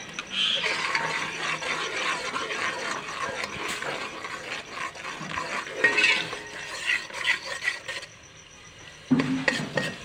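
Perforated steel skimmer spoon stirring and scraping round a steel pot of masala frying in oil, with sizzling and a stream of small metal clicks; yogurt just added is being fried down into the masala. The stirring eases off for about a second near the end, then resumes louder.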